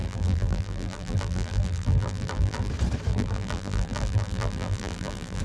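Sponge cloth with Pikal metal polish being rubbed back and forth over a stainless steel panel: an irregular scrubbing and scratching with many small clicks, and low bumps as the plate shifts on the table.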